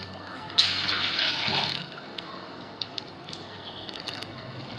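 Thick masala gravy being stirred with a ladle in a large aluminium pot: wet sloshing and scraping, loudest for about a second starting a second in, then quieter stirring with small knocks of the ladle.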